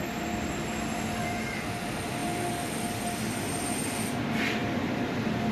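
WAP-7 electric locomotive hauling an LHB express train, running past close by with a steady hum and whine over the dense rumble of wheels and rain. A brief hiss rises about four seconds in.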